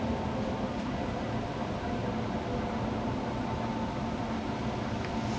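Steady hum of an electric blower fan running, with a faint whine held on one pitch.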